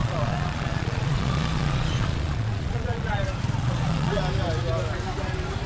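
A small motorcycle engine running close by at low revs, its pitch rising and falling a little, under the chatter of many voices of a busy crowd.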